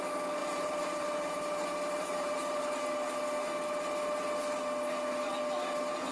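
Horizontal boring and milling machine cutting a metal block under flood coolant: a steady machining whine over the hiss of coolant spray. The lower note of the whine drops out near the end.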